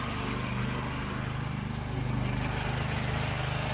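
Small petrol engine of a homemade mini wheel loader running steadily while the machine drives, getting a little louder near the end.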